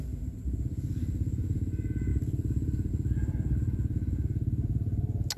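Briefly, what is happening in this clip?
A small engine running steadily in the background, a low rumble.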